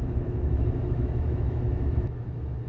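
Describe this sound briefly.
Gas furnace running at steady heat, its blower fan and burners making a steady low rumble with a faint hum.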